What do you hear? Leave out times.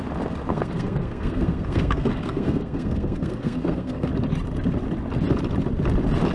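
HECHT 59399 ARMY electric ATV travelling over rough ground: a steady rumble of tyres and suspension with irregular knocks and rattles, and wind buffeting the microphone.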